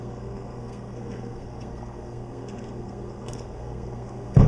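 Steady low kitchen hum with faint, irregular light ticks, and a single sharp knock near the end.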